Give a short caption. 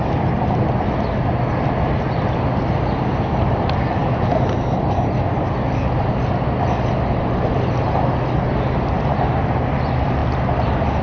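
Small fishing boat's engine running steadily as it motors slowly along, a low even hum, with a few faint short bird calls here and there.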